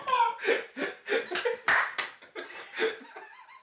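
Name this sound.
laughter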